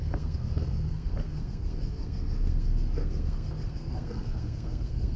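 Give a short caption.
Outdoor walking ambience: a steady low rumble under a constant high, pulsing insect chorus, with faint scattered clicks of footsteps on cobblestones.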